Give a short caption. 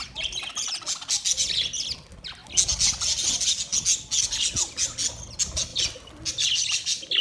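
A flock of budgerigars chattering and singing without a break, many high chirps overlapping.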